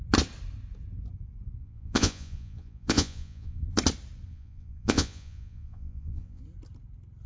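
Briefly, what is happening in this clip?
Nail gun driving nails into the wooden box.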